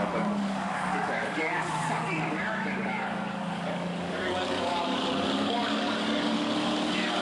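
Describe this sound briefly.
Figure-eight race cars' engines running hard around the track, their pitch rising and falling as the drivers get on and off the throttle, with tires squealing and skidding through the turns.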